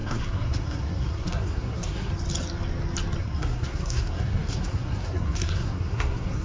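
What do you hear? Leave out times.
Close-miked eating by hand: chewing with wet mouth clicks and small crunches while eating nasi lemak with fried chicken, over a steady low hum.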